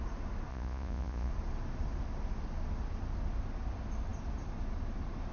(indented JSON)
{
  "title": "Ulica Moše Pijade, Maribor, Slovenia - corners for one minute",
  "date": "2012-08-08 15:20:00",
  "description": "one minute for this corner - ulica moše pijade, yard, by the wooden garage box",
  "latitude": "46.55",
  "longitude": "15.64",
  "altitude": "281",
  "timezone": "Europe/Ljubljana"
}